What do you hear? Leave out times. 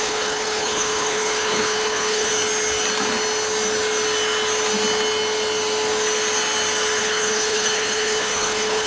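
Kessler K-9998 cordless stick vacuum cleaner running on a rug.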